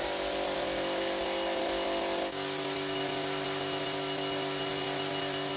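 Pressure washer running steadily, its pump humming under the hiss of the water jet spraying onto a soaked rug. The hum's pitch drops abruptly about two and a half seconds in.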